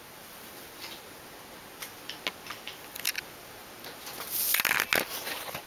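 Kitten's claws clicking and skittering on a hard vinyl floor as it dashes after a laser dot: a few scattered ticks, then a quick burst of rapid clicks a little past halfway, and one more tick just after.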